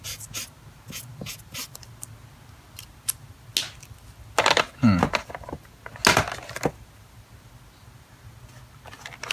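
Chisel-tip pigment marker scratching across paper in short strokes, several a second, the new tip dragging on the cheap paper. Then two sharp plastic clicks, the louder about six seconds in.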